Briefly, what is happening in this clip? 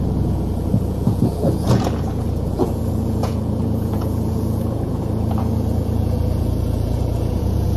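Mini excavator's diesel engine running steadily under an operator.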